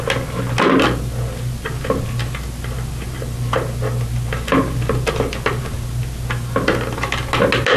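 Plastic hard-hat suspension clips being pushed and snapped into the slots of a plastic shim: scattered small clicks and rattles, one louder click about half a second in and a quick run of clicks near the end, over a faint steady hum.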